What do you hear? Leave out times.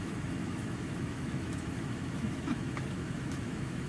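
Steady low hum of a car's air conditioning running inside the cabin, with a few faint clicks of eating.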